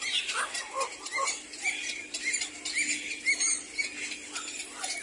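Little black cormorant nestlings calling from the nest: faint, short, high squeaky chirps, several a second.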